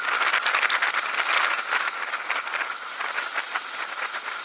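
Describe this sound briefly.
Wind buffeting the camera microphone on an exposed mountain ridge.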